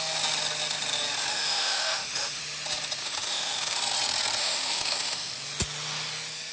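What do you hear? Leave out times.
Angle grinder with a cut-off disc running and cutting metal: a steady motor hum under a continuous hissing grind.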